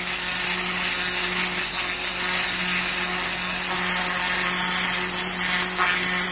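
Pressure washer's turbo lance jet-washing block paving: a steady loud hiss of high-pressure water blasting moss and dirt off the blocks, with a steady low hum underneath.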